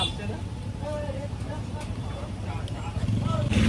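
A motor vehicle engine running close by, its low rumble growing suddenly louder near the end, under faint background voices.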